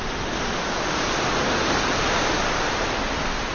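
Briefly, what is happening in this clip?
Ocean surf.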